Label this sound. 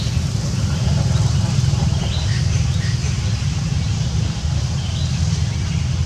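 bird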